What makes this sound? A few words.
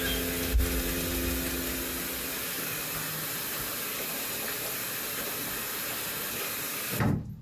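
water tap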